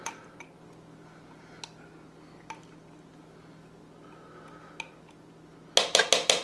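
Silicone spatula scraping thick barbecue sauce out of a glass measuring cup, with a few soft clicks. Near the end, a quick run of about nine sharp taps as the spatula and glass cup are knocked together to shake the last of the sauce loose.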